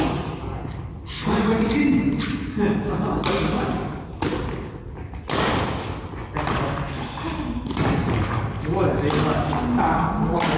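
Badminton rackets striking a shuttlecock during a rally: sharp, irregular hits about one to two seconds apart, with thudding footfalls on the court floor. Players' voices are heard faintly between the hits.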